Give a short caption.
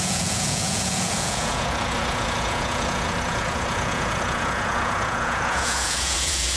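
Heavy vehicle engines running at the roadside with a loud steady hiss of spraying.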